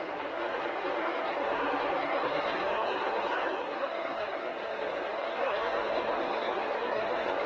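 John Deere Pro Stock pulling tractor's turbocharged diesel engine running flat out as it drags the weight-transfer sled down the track: a loud, steady engine noise that builds slightly as the pull goes on.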